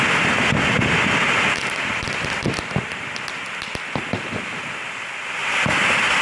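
Fireworks going off: a dense crackling hiss with sharp pops in it, easing to scattered separate pops about one and a half seconds in, then loud and dense again from about five and a half seconds in.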